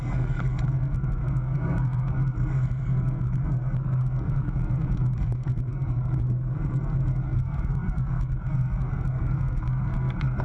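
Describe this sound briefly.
Steady wind rush over the microphone of a camera mounted on a road bike moving at about 25 mph, heard as a constant low rumble.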